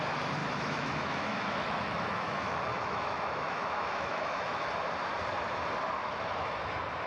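Diesel locomotive running past along the line and pulling away, a steady engine and rolling noise that fades over the last couple of seconds.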